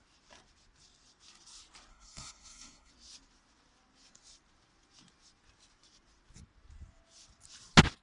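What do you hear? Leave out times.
Handling noise from a handheld phone: soft rustles and small taps as it is carried.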